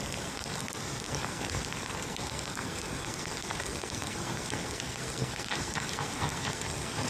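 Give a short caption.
Steady rain falling, with irregular sharp ticks of individual drops landing close by.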